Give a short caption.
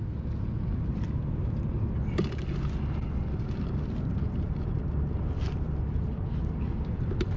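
A steady low rumble of wind buffeting the microphone, with scattered sharp clicks of stones and shells knocking together as rocks are turned over by hand on a rocky, muddy shoreline.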